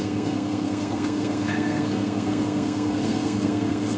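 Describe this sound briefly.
Steady hum throughout, with a few light metallic clicks and clinks as a compression tester's hose and fitting are handled at the spark plug holes of a bare four-cylinder engine.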